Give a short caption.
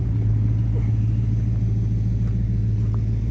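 Carter Thermoquad-carbureted car engine idling steadily, its automatic transmission put into drive with the idle set slightly high at about 800 rpm.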